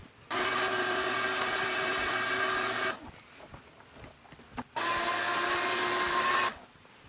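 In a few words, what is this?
shop vacuum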